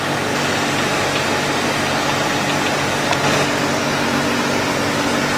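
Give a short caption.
Steady low mechanical hum, like a running appliance or fan.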